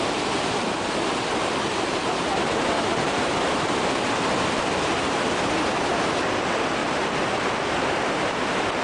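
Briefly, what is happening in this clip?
Loud, steady rush of water from the Iguaçu Falls waterfalls and their churning rapids.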